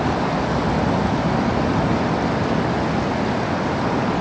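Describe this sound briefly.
Pacific surf breaking on the beach as a steady wash of noise.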